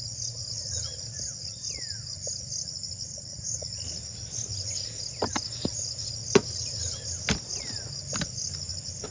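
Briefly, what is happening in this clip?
Steady chorus of insects trilling throughout.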